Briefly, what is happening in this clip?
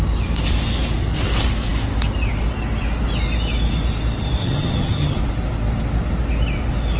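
Outdoor ambience.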